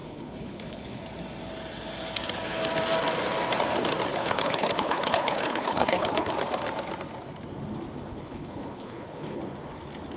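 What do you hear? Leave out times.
G-scale model Taurus electric locomotive and passenger cars running on garden railway track: a motor whine with a rapid clicking of wheels on the rails.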